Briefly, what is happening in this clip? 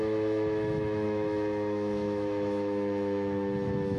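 STH-10 outdoor warning siren sounding its daily noon test: a loud, steady wail of several tones at once, its pitch sagging slightly.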